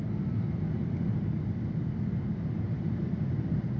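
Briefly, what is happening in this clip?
Cabin noise of a Ryanair Boeing 737 on approach with its flaps extended: a steady low rumble of jet engines and rushing air, heard from inside the cabin, with a faint high whine above it.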